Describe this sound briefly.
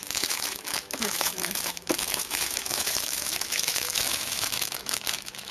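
Packaging crinkling and rustling as it is handled during unboxing.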